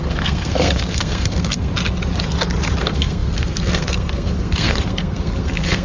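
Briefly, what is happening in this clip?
Dry roots and twigs being pulled and snapped by hand, a scattered series of crackles and snaps. Under it runs a steady low mechanical hum from ships lying at anchor.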